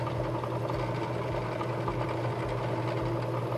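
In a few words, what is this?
drill press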